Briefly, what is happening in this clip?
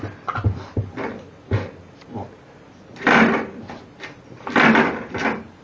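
Spring doorstop being batted and bitten by an English Bulldog puppy, rattling and twanging in irregular bursts.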